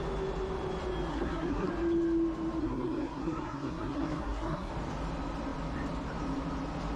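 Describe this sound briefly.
DFW Skylink automated people-mover train heard from inside the car as it runs along its elevated guideway.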